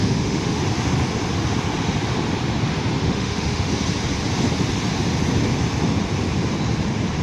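Small ocean waves breaking and washing up a sandy beach: a steady rush of surf.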